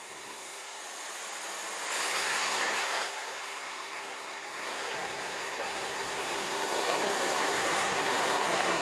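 Class 166 Turbo diesel multiple unit running into a station and slowing to a stop: a steady rush of wheel and running noise, louder for about a second around one and a half seconds in, then settling into the steady hum of its diesel engines.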